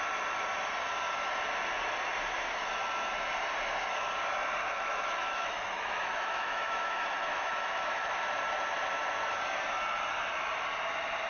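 Handheld hair dryer running steadily, blowing air across wet acrylic paint to push it out in a Dutch pour. A steady motor whine rides over the rush of air and sags briefly about halfway through.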